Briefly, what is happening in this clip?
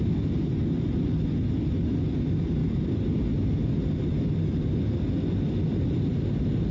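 Jet engine and airflow noise heard inside the cabin of an Airbus A320-family airliner in its climb after takeoff: a loud, even low rumble with a thin steady high whine over it.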